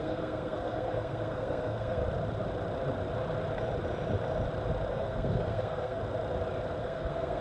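A steady engine-like hum over an uneven low rumble, with no clear change.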